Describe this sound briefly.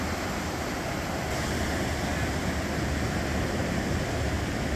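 Ocean surf washing onto a sandy beach, a steady rush of small breaking waves, with wind rumbling on the microphone.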